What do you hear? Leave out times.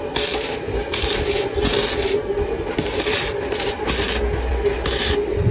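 Metalwork on iron railing parts: repeated metal clinks, knocks and scraping strokes at an uneven pace over a steady hum.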